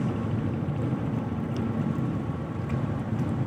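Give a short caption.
Steady low drone of a large ship's engines carried across the water as the passenger ship gets under way, with a light rush of wind on the microphone.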